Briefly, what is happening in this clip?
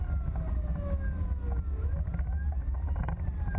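Emergency vehicle siren wailing.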